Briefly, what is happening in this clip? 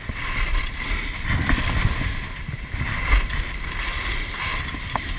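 Skis scraping and swishing over packed snow on a downhill run, the hiss swelling and easing with each turn.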